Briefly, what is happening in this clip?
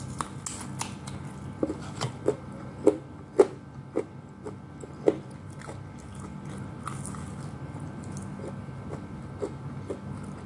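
Close-up chewing and biting into crispy fried chicken, with irregular sharp crunches of the coating that come in clusters between quieter chewing.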